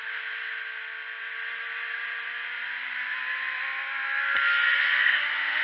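Sport motorcycle engine pulling hard, its pitch rising steadily under a heavy rush of wind on the bike-mounted camera. A sharp knock comes near the end, and after it the engine is louder at a new pitch.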